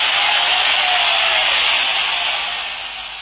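A steady hiss of noise with no pitch or rhythm, fading out over the last second or so.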